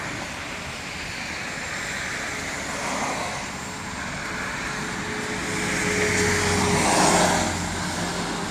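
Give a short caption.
Road traffic.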